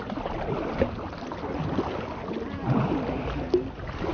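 Kayak paddles dipping and pulling through the water, with small splashes and drips between strokes.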